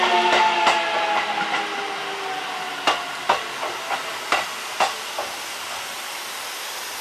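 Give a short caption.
JR Central 373 series train's GTO-VVVF inverter and traction motors whining as the train pulls away, the tones sliding down in pitch and fading.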